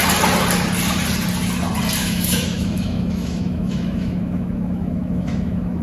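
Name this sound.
hum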